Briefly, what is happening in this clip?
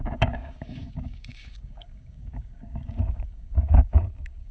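Muffled low rumble of river water below a weir, heard from a camera under water in its waterproof housing.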